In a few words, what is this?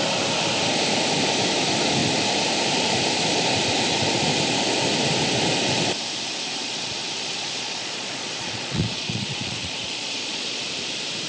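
waterfall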